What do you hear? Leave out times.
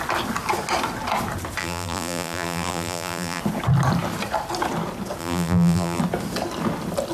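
Horse eating cookies off a plate: scattered crunches and clicks of chewing.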